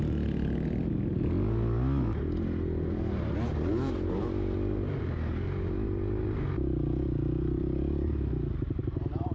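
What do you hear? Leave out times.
Gas Gas EX250F four-stroke single-cylinder dirt bike engine under race load, its pitch rising and falling over and over as the rider works the throttle and gears.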